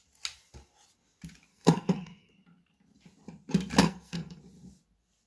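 Plastic clicks and knocks of Lego pieces being handled as wheels are pushed onto a Lego car, with louder knocks about one and a half and three and a half seconds in.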